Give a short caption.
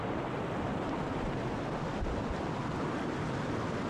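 Creek water rushing steadily over rocks, an even hiss of flowing water.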